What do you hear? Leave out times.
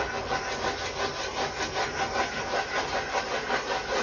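A handheld heat tool blowing steadily over a wet acrylic paint pour, heating the paint surface.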